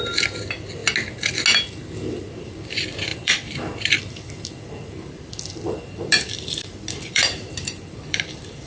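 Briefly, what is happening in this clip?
Table knife cutting through a stuffed bell pepper on a ceramic plate: scattered clicks, taps and scrapes of the blade against the plate.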